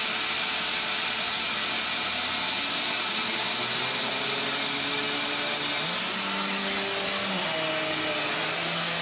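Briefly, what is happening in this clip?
Upright vacuum cleaner running on carpet, a loud steady noise with a pitched tone that repeatedly dips and wavers.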